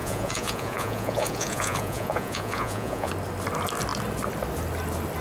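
Freshly carbonated soda water fizzing in a glass as it is sipped: a steady run of tiny, irregular crackles and ticks from bursting bubbles.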